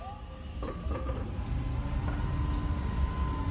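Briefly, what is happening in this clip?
Hydraulic forging hammer striking red-hot steel and its tooling: several sharp metallic blows.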